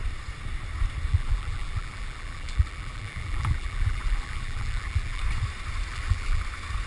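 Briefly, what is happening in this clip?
Steady rush of a waterfall, with uneven low rumbling buffets on the body-worn camera's microphone and a few faint clicks.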